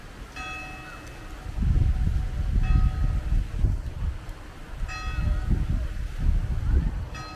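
Church bell tolling slowly, four strokes about two and a half seconds apart, each ringing out and fading. Under it, from about one and a half seconds in, runs a louder, irregular low rumble.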